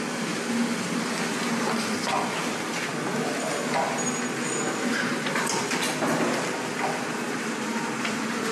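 Semi-automatic hot stamping machine running steadily with a low hum, with scattered clicks and knocks; a sharp click a little before five and a half seconds in is the loudest.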